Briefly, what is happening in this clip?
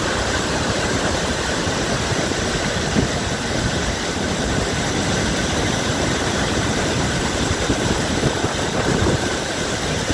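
The steady roar of the Doubs river in flood: white water crashing over a waterfall and through rapids, a dense rushing noise without pauses. It starts and stops abruptly.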